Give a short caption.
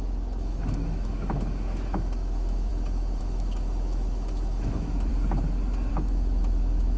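A car's engine idling, heard from inside the cabin.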